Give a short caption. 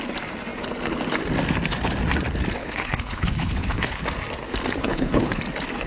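Mountain bike riding down a dirt and rock trail: tyres rolling and the bike clattering with many small knocks, and wind buffeting the microphone.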